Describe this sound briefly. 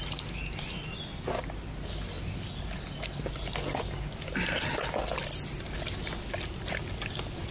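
Hands working a wet masala marinade into chicken pieces.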